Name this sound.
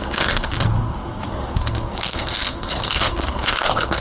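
card pack wrapper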